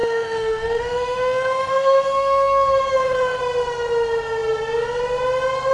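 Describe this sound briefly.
Elektror S3B high-tone motor siren, an old factory air-raid siren, wailing.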